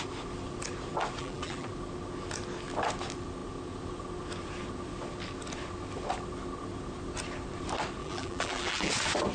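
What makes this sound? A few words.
book pages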